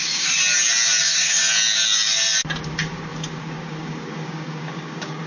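Cutoff wheel cutting into the metal edge of a Honda CR-V's rear trailing arm, trimming it so the shock body clears after a 4-inch lift. It runs as a high, hissing grind and cuts off abruptly about two seconds in. A few light clicks of handling follow.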